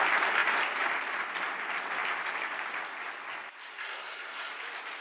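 Audience applauding, loudest at first and slowly dying away, with a small drop in level about three and a half seconds in.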